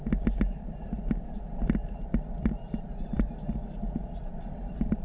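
SUV driving over an old, uneven brick road: a steady low rumble of tyre and road noise, broken by frequent irregular knocks and clicks as the wheels jolt over the bricks.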